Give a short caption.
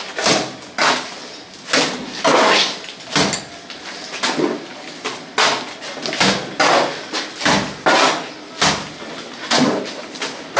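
Wet cement render thrown onto a wall with a mason's trowel.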